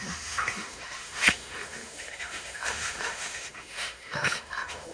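Puppies and small dogs play-fighting, giving short yips and small barks, the sharpest about one and a half seconds in and again near four and a half seconds.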